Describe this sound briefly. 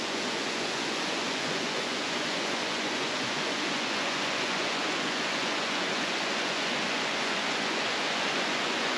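Small waterfall on a creek.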